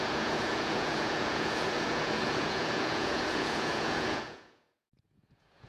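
Steady whir of an electric fan running, which fades out to silence near the end.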